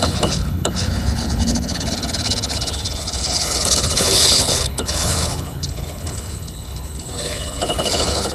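Ola S1 Pro Gen 2 electric scooter's toothed rear drive belt ticking rapidly as the scooter is walked along, strongest at first and again near the end. This is the persistent belt noise the owner complains of, which the service centre called normal.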